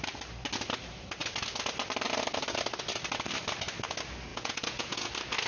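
A string of firecrackers going off in a rapid, dense run of pops, with a brief lull about a second in.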